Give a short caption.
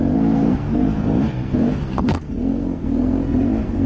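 Dirt bike engine revving up and down continuously under load while climbing a steep, rocky dirt hill, with a few sharp knocks as the bike hits rocks.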